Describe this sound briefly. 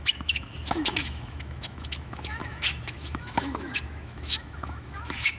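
Tennis balls struck by rackets and bouncing on a hard court in a baseline hitting drill: sharp pops.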